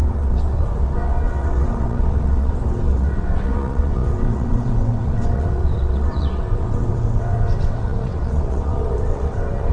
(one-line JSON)
{"title": "Rain, trains, clangy bells, autumn robin, ravens, stream from the Schöneberger Südgelände nature reserve, Berlin, Germany - Clangy bells, an autumn robin sings, fast train, distant helicopter", "date": "2021-11-28 09:46:00", "description": "Nearer clangier bells begin. A distant robin sings – nice to hear in the cold autumn. A train passes at speed joined by a droning helicopter.", "latitude": "52.46", "longitude": "13.36", "altitude": "45", "timezone": "Europe/Berlin"}